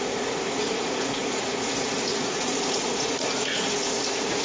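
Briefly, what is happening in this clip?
Spice paste sizzling in hot mustard oil in a non-stick kadai on a low flame.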